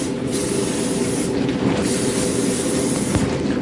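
Spray-tan sprayer hissing as tanning solution is sprayed onto bare skin, the hiss breaking off briefly three times, over a steady low hum.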